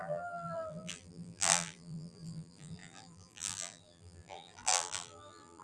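Metal spoon scooping food out of a plastic colander, three short scrapes against the plastic, roughly a second or more apart.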